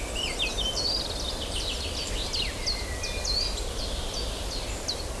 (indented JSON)
{
  "title": "Unnamed Road, Črniče, Slovenia - Veliki Rob",
  "date": "2020-06-28 08:04:00",
  "description": "Two meters from the top of the hill. You can hear wind and birds. Microphones where placed on a bush. Mic: Lom Usi Pro.",
  "latitude": "45.93",
  "longitude": "13.80",
  "altitude": "1211",
  "timezone": "Europe/Ljubljana"
}